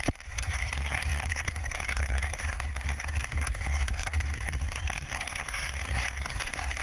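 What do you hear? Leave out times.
A car driving on a wet road in heavy rain: steady tyre and rain noise over a low rumble.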